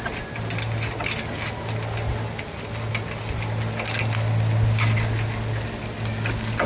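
Scattered light metallic clicks and ticks from the wire hooks and frame of a homemade bicycle-sprocket rope-spinning rig as baler twine strands are handled on it, over a steady low hum.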